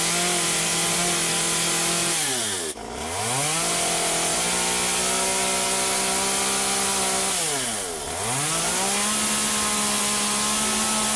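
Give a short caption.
Stihl MS 193 C two-stroke top-handle chainsaw running at high revs, cutting wood.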